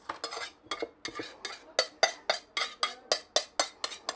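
Metal knife blade scraping around the inside of a glass mixing bowl to gather mashed potato filling, in quick repeated strokes that speed up to about four a second.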